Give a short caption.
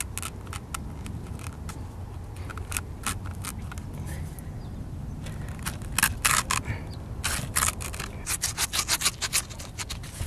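Butternut squash skin being scraped off with a small hand-held blade.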